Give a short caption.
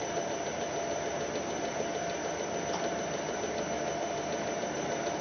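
Two front-loading washer dryers running their cycle with a steady mechanical hum and several steady tones.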